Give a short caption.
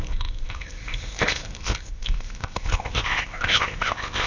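Border collie chewing a chunk of raw meat on the bone.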